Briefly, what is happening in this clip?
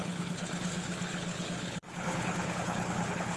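Coffee huller machine running: a steady mechanical drone with a fast, even pulse and a strong low hum. It is broken by four sudden brief dropouts, and after the last one a brighter hiss sits on top of the drone.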